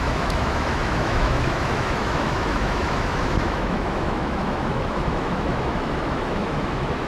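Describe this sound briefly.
Steady rushing of running water.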